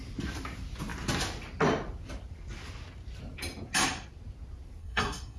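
Irregular clicks and clunks of hand tools and small engine parts being handled during a teardown, the two loudest about two and four seconds in.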